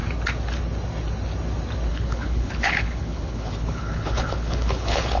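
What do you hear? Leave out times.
Hands opening a cardboard-and-plastic blister pack and handling a small metal cutoff-wheel mandrel and thin cutoff wheels on a steel workbench: scattered clicks, taps and light rattles, over a steady low hum.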